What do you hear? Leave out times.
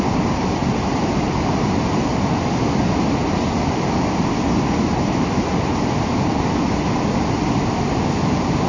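Steady rush of a whitewater river running over rapids.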